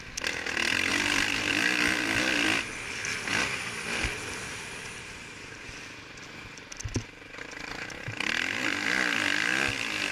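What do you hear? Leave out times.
Motocross bike engine heard from on board, revving up hard in several stretches and backing off in between, with sharp knocks and clatter from the bike along the way.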